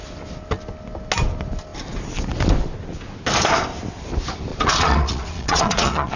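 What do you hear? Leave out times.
Irregular knocks, clunks and rattles of a riding mower's air cleaner, engine shroud and hood being fitted back on by hand.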